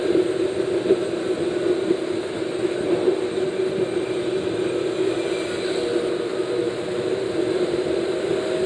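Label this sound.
car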